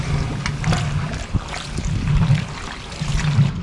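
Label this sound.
rendering fat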